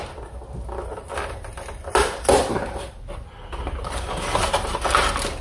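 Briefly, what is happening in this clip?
Plastic toy blaster being handled and freed from its cardboard box packaging: scattered rustling of cardboard and plastic with light taps and clicks.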